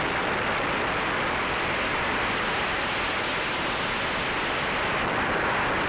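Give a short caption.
Steady rush of wind and propeller wash over the onboard camera's microphone on an electric RC aerobatic airplane in flight, with a faint steady hum beneath.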